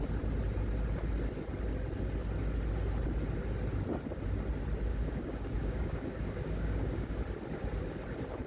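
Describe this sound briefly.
Wind blowing across the microphone on a ferry's open deck, with a steady low drone from the ferry's engine and water washing along the hull.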